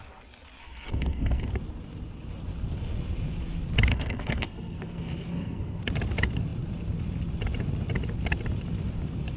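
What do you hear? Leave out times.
Loaded touring bicycle riding over a sandy, gravelly dirt track: a steady low rumble of tyres on the rough surface and wind on the microphone, with scattered clicks and rattles as the bike goes over bumps.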